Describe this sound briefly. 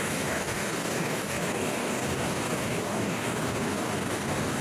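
F/A-18 Hornet's twin F404 turbofan engines running close by on the ramp.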